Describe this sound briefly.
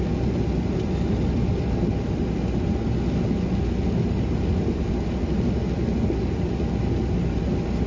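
Car driving on rain-wet city streets, heard from inside the cabin: a steady low rumble of engine and tyre noise on wet asphalt.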